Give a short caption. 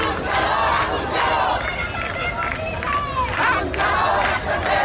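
Dense crowd of protesters shouting, many voices overlapping, with loud calls rising above the din.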